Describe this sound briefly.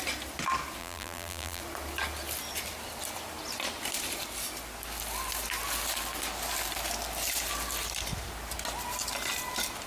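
Split firewood pieces knocking and clacking against each other and against the metal stand as they are laid by hand into a fire pit. The knocks come irregularly throughout, and a few are much louder than the rest.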